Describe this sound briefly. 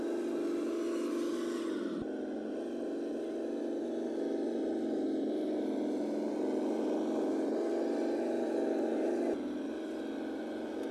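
Scale RC truck's diesel engine sound running steadily at one pitch, with no revving.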